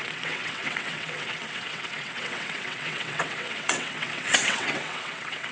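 Vegetable curry frying with a steady sizzle in a metal kadai, stirred with a spatula that clicks against the pan a few times.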